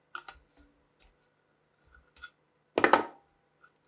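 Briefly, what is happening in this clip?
Electric bench grinder running with a brass wire wheel, a brass disc pressed against the spinning wheel to brush it clean.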